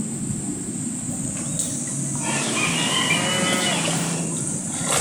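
A faint, drawn-out animal call at a steady pitch, lasting about two seconds and starting about two and a half seconds in, over a constant high hiss.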